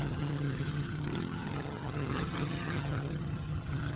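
Pit bike engine revving hard, its pitch rising and falling with the throttle; it eases off briefly about a second in, then revs up again.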